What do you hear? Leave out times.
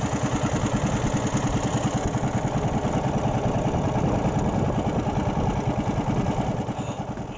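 Small petrol boat engine running steadily at trolling speed with a fast, even pulse.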